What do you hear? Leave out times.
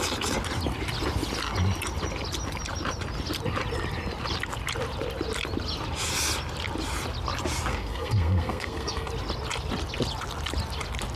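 People eating braised kimchi stew with rice: close-up chewing and smacking, with many short clicks scattered throughout and an occasional low thump.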